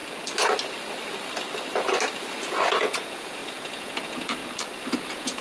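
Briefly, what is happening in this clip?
Irregular small clicks and scrapes of hand tools and copper wire on a single-pole light switch as the wires are looped and tightened under its terminal screws with a screwdriver and pliers.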